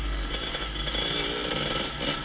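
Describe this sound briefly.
GasGas EC 250 two-stroke enduro bike's engine running on the move, its pitch rising and falling as the throttle is worked, with wind rumbling on the helmet microphone and stones clattering under the tyres.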